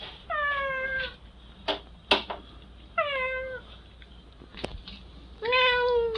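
Domestic cat meowing three times, short calls that each slide slightly down in pitch, the last one the longest. A few sharp clicks sound between the meows.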